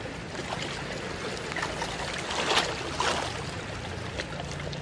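Seawater lapping and sloshing close by, with a couple of louder splashes near the middle, over a steady low hum.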